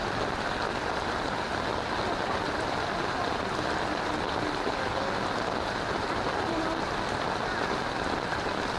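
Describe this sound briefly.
Heavy rain falling steadily, splashing on the surface of a flooded pond.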